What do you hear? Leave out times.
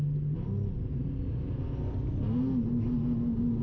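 Single-turbo Nissan 370Z's VQ37VHR V6 running steadily at cruising speed, heard from inside the cabin.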